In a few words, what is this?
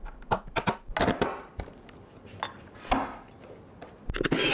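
cordless drill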